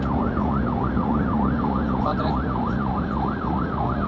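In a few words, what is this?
siren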